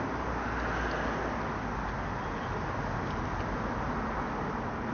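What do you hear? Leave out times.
Distant freeway traffic.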